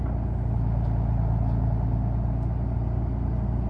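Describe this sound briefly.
Ruston-Bucyrus 30RB dragline's engine running steadily under load as the drag rope hauls the bucket in.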